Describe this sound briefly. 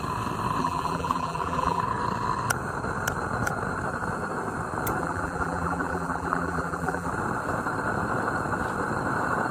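Butane gas burner of a live-steam garden locomotive (an Accucraft Emma rebuilt as a two-foot-gauge Forney) burning with a steady rushing sound just after being lit at the smokebox.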